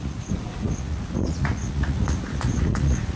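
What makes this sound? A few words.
insect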